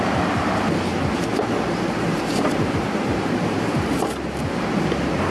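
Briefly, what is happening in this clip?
Steady rushing of a flowing stream, with a few sharp knocks of a knife striking a wooden cutting board while an onion is sliced.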